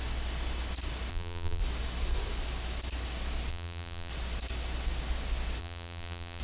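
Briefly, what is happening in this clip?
A handful of faint computer mouse clicks, some in quick pairs, over a low steady hum, otherwise near silence.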